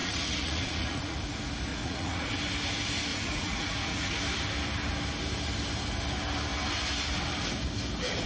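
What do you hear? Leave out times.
Laser cutting machine cutting aluminium sheet: a steady hum and hiss of the machine and its gas.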